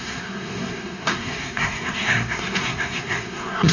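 Liquid craft glue squeezed from a plastic bottle onto card, with faint, irregular puffs and squelches. A single sharp knock comes just before the end.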